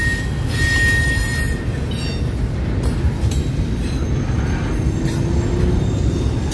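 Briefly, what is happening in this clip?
Double-stack container well cars of a long freight train rolling past: a steady low rumble of steel wheels on rail.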